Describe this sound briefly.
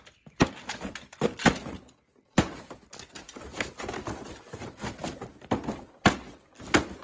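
Hammer blows on the crushed metal motor housing of a ceiling fan and its cardboard box on concrete.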